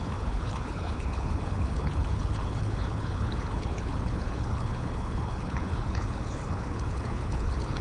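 A cat eating wet cat food from a plastic tub, with faint, irregular wet smacking and clicking from its chewing and licking. A steady low rumble runs underneath.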